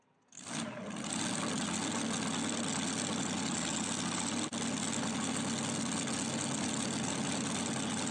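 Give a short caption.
Supercharged engine of a super modified 4WD pulling truck running flat out under load as it drags the pulling sled, its pitch wavering as the revs rise and fall.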